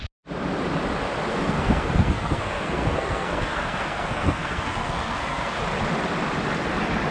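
Rushing water, a steady even rush, beginning after a brief break under half a second in.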